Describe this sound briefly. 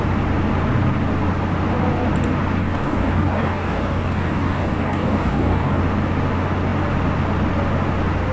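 Steady background noise with a constant low hum, and occasional faint ticks.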